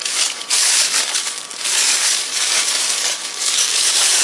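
Clear plastic wrapping crinkling and rustling as it is pulled off a camera body, in several surges, the loudest near the end.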